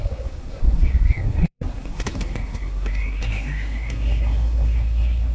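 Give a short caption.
Small songbirds chirping and calling over a steady low rumble of wind on the microphone.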